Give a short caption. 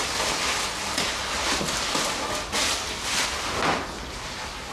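A series of light knocks and clicks from handling work.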